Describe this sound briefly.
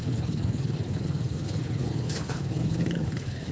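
A motorcycle riding along the road, heard from the pillion seat: its engine and the wind rushing over the phone's microphone make a steady low rumble.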